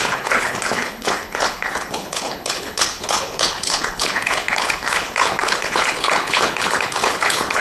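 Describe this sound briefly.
Audience applauding.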